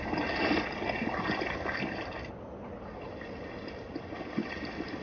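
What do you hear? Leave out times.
Water washing and splashing against a rocky shore.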